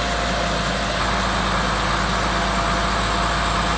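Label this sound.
crane truck engine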